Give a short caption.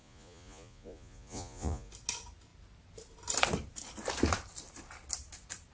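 Guinea pig pulling a leaf of greens down and tearing and crunching it.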